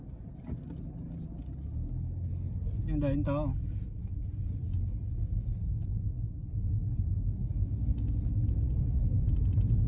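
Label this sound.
car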